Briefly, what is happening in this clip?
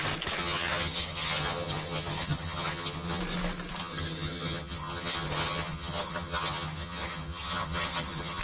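Hand-turned tube cutter being worked round a thick aluminium fork tube, giving irregular scraping and small clicks as the cutting wheel bites in; the cut is nearly through.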